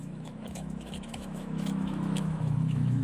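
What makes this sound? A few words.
rooster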